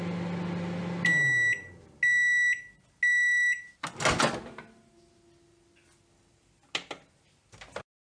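Microwave oven finishing its cycle: the running hum falls away, then three long high beeps about a second apart. The door is then opened with a sharp clunk, the loudest sound, followed by a couple of faint clicks near the end.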